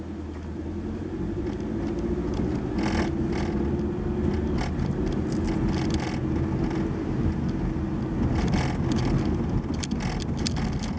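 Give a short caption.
Car driving on a city road, heard from inside the car.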